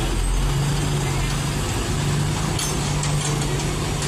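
A diesel truck engine idling with a steady low hum, with a few faint clicks about three seconds in.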